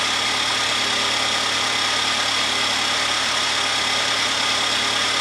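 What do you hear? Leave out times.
1953 Farmall Cub's four-cylinder flathead engine idling steadily, warming up shortly after a winter cold start without the choke; it sounds pretty good.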